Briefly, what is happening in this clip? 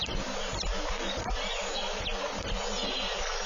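Bush ambience: a steady insect hiss with many short, quick bird chirps scattered through it.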